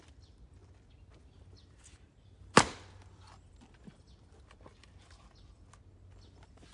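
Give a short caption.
Splitting axe chopping black locust firewood rounds on a chopping block.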